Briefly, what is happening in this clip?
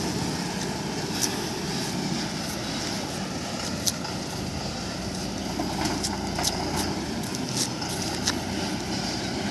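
Ashok Leyland Ecomet 1615 HE truck's diesel engine running steadily at low revs.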